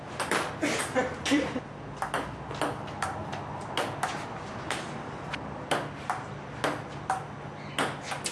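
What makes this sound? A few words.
ping pong ball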